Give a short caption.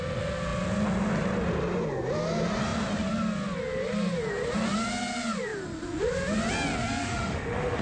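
Brushless motors and propellers of an iFlight Nazgul Evoque 5-inch FPV quadcopter in flight.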